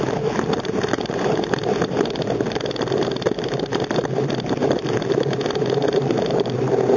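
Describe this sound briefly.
Steady road noise of a bicycle ride picked up by a camera mounted on the handlebars: tyres rolling on asphalt and the bike's frame vibrating.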